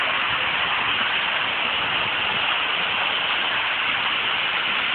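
Steady hiss with no distinct events, even and unchanging throughout.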